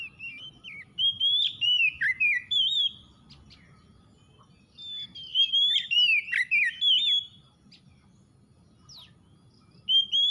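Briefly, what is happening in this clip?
Oriental magpie-robin singing.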